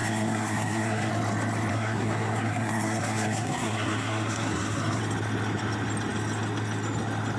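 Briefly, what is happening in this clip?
Diesel engine of heavy construction machinery running steadily with a low hum.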